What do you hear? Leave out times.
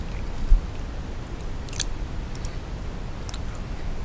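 A person chewing a mouthful of soft pot roast with the mouth closed.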